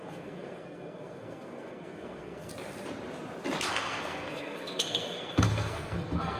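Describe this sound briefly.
Murmuring crowd in an echoing hall.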